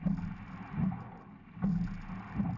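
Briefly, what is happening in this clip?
Quadruple sculling boat rowed hard, heard from the bow.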